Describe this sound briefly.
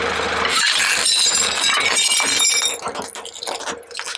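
Car engine idling as its tyre rolls over and crushes plastic-wrapped food packets.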